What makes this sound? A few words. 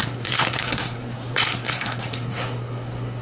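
card pack wrapper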